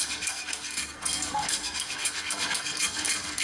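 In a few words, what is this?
whisk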